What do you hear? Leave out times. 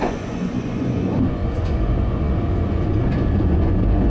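Old streetcar running, heard from inside the car.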